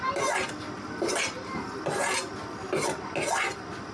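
Metal spatula scraping and clinking against a steel bowl and a metal karahi (wok) in about six short strokes, as cooked vegetables are scraped out of the bowl.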